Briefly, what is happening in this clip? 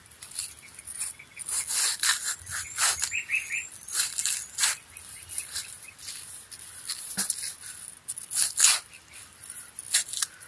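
A large knife cutting and scraping into the flesh of a halved watermelon in short, irregular strokes.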